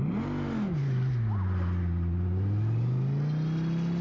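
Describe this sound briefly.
Straight-piped Audi R8 engine revving up and down repeatedly as the car spins donuts, with tyres screeching under wheelspin.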